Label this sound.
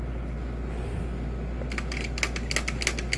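toy dinosaur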